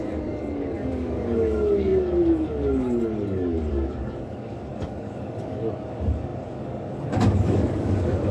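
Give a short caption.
Inside the front of a driverless VAL metro train on Turin's automatic metro line.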